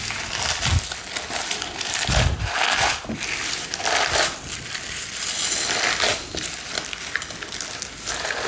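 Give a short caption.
Slime loaded with beads, sequins and glitter being mixed and kneaded by hand, giving an irregular run of crinkling and crackling as the add-ins are pressed, stretched and folded through it.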